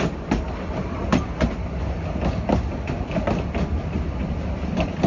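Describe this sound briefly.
Steam train hauled by a 1913 American-built locomotive running along the line, heard from a carriage.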